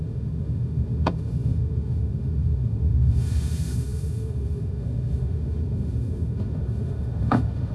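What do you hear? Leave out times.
Steady low rumble of a car driving on the road, heard from inside the cabin, with a few sharp clicks and a brief hiss late on.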